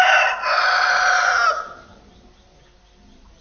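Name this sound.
rooster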